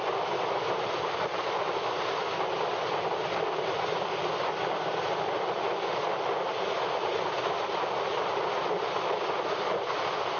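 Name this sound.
motorcycle wind noise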